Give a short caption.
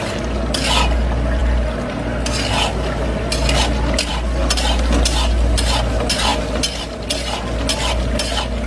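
A spoon stirring and scraping mutton karahi round the pan while the masala sizzles as it fries down (bhuna), with frequent irregular scrapes and knocks against the pan.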